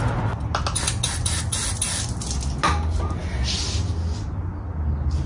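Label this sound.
metal parts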